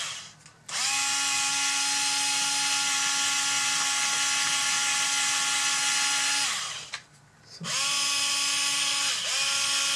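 Small cordless screwdriver's motor whining at a steady pitch as it drives a threaded set screw into a road wheel. It runs in a short burst, then for about six seconds, then twice more briefly near the end.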